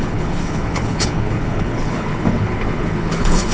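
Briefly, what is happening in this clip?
Kitchen handling noises: clicks and knocks of an under-counter door and crockery being handled.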